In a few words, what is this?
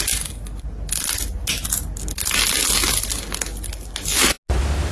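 slime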